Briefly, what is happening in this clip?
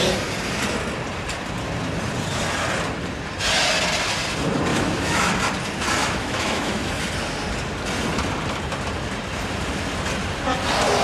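Freight train of tank wagons hauled by an ET22 electric locomotive starting off from a stop: a steady rolling rumble with repeated knocks and clacks of the wheels over rail joints and points as the wagons roll past slowly.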